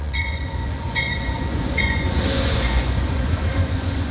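Amtrak GE Genesis P42DC diesel locomotive passing close by at slow speed as it pulls in, its engine rumbling low, with three strokes of its bell in the first two seconds and a brief hiss in the middle.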